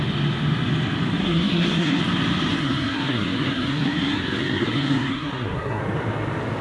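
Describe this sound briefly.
Claas Jaguar 950 forage harvester running steadily while chopping maize, with a tractor hauling the trailer alongside.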